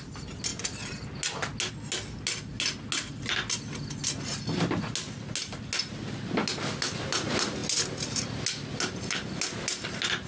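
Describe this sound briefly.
Hand hammer striking a steel machete blade, forged from a sprocket, on a steel anvil.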